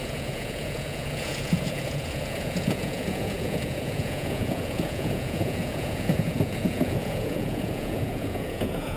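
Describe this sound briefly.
Water and trout rushing out of a hatchery stocking truck's tank down the discharge tube, over the steady hum of the truck's engine running, with a few brief knocks.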